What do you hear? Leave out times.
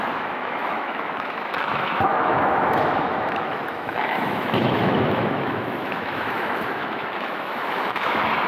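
Hockey skates scraping and carving on rink ice in repeated swells, with a few sharp cracks of pucks being shot or struck.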